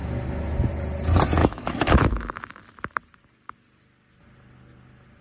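Car engine running steadily, then a loud burst of crunching and cracking about a second in as aluminium drink cans are crushed under the car tyre. A few small clicks follow, then a faint fizz from the spilled soda foam.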